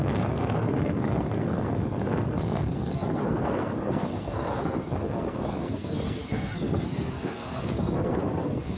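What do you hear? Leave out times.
Train running on rails: a steady loud rumble and rattle of wheels on track, with high-pitched wheel squeal coming and going.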